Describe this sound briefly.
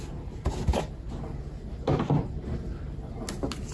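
Hands handling a cardboard box and its paper insert tray: light rustling, scraping and small taps throughout.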